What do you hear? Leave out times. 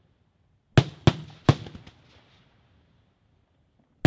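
Daytime aerial fireworks shells bursting overhead in sharp bangs.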